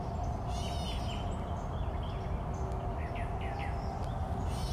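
Birds chirping in short calls, a cluster about a second in and another past the midpoint, over a steady low outdoor rumble with a faint steady hum.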